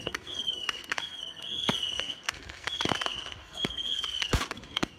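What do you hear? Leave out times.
Fireworks going off all around: many sharp bangs and pops at uneven intervals.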